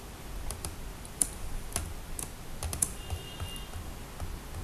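Scattered sharp clicks of a computer mouse and keyboard, with a faint brief high tone a little after three seconds in.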